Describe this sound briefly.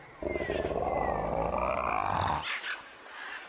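Big cat growling and roaring: a short low growl.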